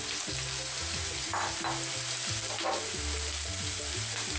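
Diced red peppers sizzling in hot olive oil in a frying pan, a steady hiss, with two short scraping sounds about a second and a half and three seconds in.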